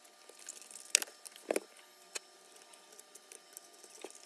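Sharp clicks and light knocks of plastic and metal parts as a Makita GA9010C angle grinder's housing is handled while its carbon brushes are refitted, four or so separate clicks, the loudest about a second in, over a faint steady hum.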